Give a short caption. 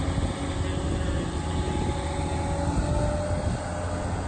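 Engine of a Mammoet self-propelled trailer's power unit running steadily as the long empty multi-axle trailer rolls slowly along the street. Wind buffets the phone microphone.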